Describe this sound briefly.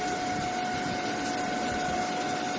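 Factory machinery running steadily: a low mechanical hum and rumble with a constant high whine over it.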